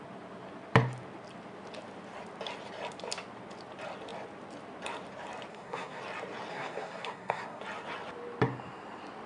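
Kitchen utensils and cookware being handled: two sharp knocks, about a second in and near the end, with light clinks and taps between them.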